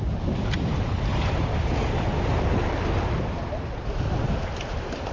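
Wind buffeting the microphone over small waves washing and splashing against the jetty rocks, a steady rushing noise with a heavy low rumble.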